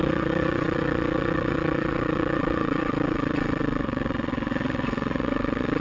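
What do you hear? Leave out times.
Dirt bike engine running at low trail speed.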